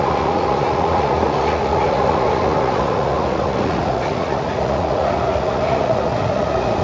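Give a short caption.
1972 Tube Stock Bakerloo line train heard from inside the carriage, running through the tunnel with a loud steady rumble. Over it, the traction motors' whine rises slowly as the train gathers speed.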